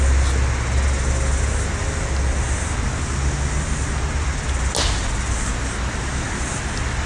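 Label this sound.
cricket bat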